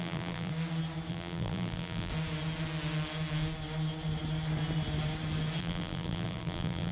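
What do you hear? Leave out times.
Quadcopter drone's motors and propellers running, heard through the drone's own camera.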